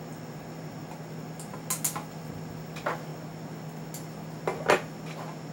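A few light clicks and taps of a small metal tin and a pocket knife being handled while the tin's plastic wrap is cut off, the loudest a sharp click about four and a half seconds in. A steady low hum runs underneath.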